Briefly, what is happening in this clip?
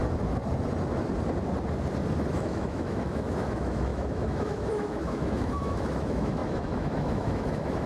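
Freight cars of a CSX manifest train rolling past close by: a loud, steady rumble and clatter of steel wheels on the rails.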